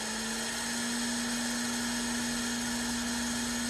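A small motor humming steadily over a faint hiss, its pitch and level rising a little during the first second and then holding.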